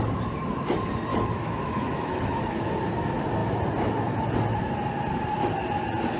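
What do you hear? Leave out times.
JR East stainless-steel commuter electric train pulling into a platform. Its motor whine falls steadily in pitch as it brakes, over a rumble of wheels.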